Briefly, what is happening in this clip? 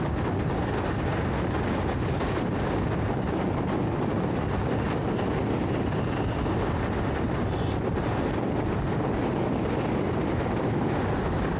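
Steady road and wind noise from riding a scooter through city traffic, with wind pressing on the microphone; the noise holds even, mostly low in pitch, with no clear horn or engine note standing out.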